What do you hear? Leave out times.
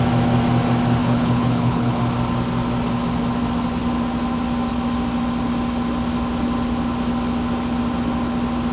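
Bryant Preferred Series 3-ton central air conditioner condenser running steadily: a low compressor hum under the rush of the condenser fan. The unit is running normally.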